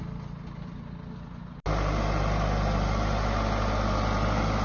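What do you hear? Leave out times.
JCB 3DX backhoe loader's four-cylinder diesel engine running steadily as it drives.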